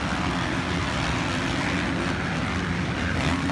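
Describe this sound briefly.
A pack of motocross dirt bikes racing, several engines running hard together in a steady, continuous din.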